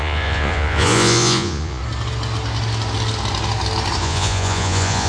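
Monster truck engine on hard throttle: the pitch climbs about a second in as it revs, then holds steady and loud as the truck drives through the dirt course.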